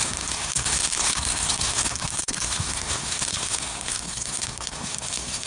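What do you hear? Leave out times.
Wood campfire crackling densely, a constant stream of sharp pops and ticks over a hiss.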